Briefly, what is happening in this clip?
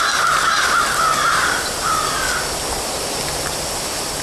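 Birds calling in a pine forest.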